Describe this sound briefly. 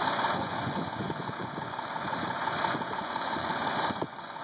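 Truck engine running steadily while the truck-mounted bridge inspection lift's platform boom is moved; the level rises and falls.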